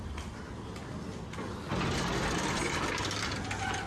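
Ambience inside a busy large store: a steady low hum with indistinct background voices, swelling louder about halfway through.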